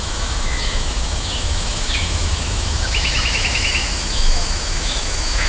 Beermannstr., Alt-Treptow, Berlin - man watering garden, ambience
garden area between Beermanstr. and S-bahn tracks. this area will vanish in a few years because of the planned A100 motorway.
(SD702 DPA4060)
Deutschland, European Union, 12 May 2013